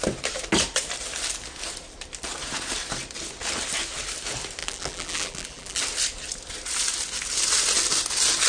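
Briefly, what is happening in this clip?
Thin white packing wrap crinkling and rustling as hands unwrap a spare helmet visor.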